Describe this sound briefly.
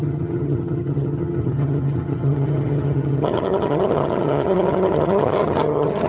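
Turbocharged 20B three-rotor rotary engine of a drag-racing Mazda6 SP revving up and down, heard in several spliced clips that cut off suddenly.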